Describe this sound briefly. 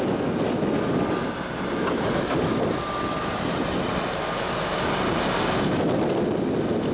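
Diesel engines of hydraulic excavators running steadily on a dredging barge, with wind buffeting the microphone and harbour water sloshing.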